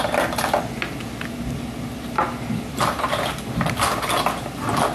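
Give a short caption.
Irregular small clicks and taps, a few of them sharp, from an iPhone 6 Plus being handled during reassembly: the screen assembly is pressed down onto the aluminium frame and small tools are set down and picked up.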